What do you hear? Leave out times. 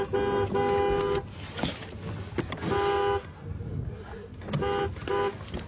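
Car horn honked again and again, its two notes sounding together.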